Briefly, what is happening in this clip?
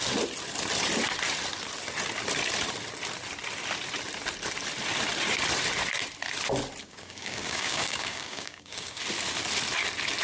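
Brown honeycomb kraft-paper packing wrap crinkling and rustling as it is pulled apart and crumpled by hand to unwrap an item, going on and off with a few short pauses.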